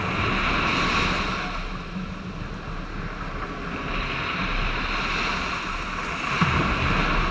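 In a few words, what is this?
ocean waves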